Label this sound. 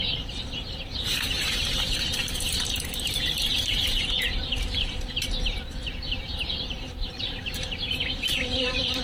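birds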